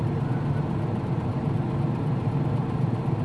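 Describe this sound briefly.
Nissan Diesel KL-UA452MAN city bus's diesel engine heard on board, running steadily.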